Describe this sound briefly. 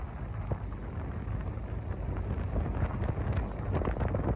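Wind buffeting the microphone.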